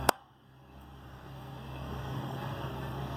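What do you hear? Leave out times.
Sharp plastic clicks, about five, as a green plastic handle cover is pushed onto and pulled off a breaker control switch on a metal panel.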